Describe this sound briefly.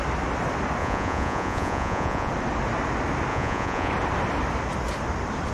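Steady road traffic noise, cars running on a multi-lane road.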